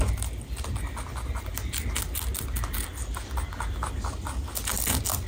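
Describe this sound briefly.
Two baby rabbits chewing cabbage leaves: a fast, faint run of crunching clicks.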